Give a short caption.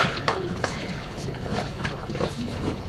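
A team of players crowding into a huddle: shuffling feet and rustling clothes under low murmured voices.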